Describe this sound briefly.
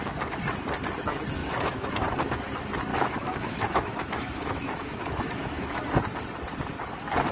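Inside a moving road vehicle: steady engine and tyre noise with wind at the open window, and frequent irregular rattles and knocks from the body.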